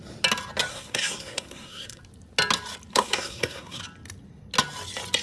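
A metal slotted spoon scraping and knocking against the sides of a steel pot as chicken karahi is stirred and fried in its masala gravy, which sizzles between the strokes.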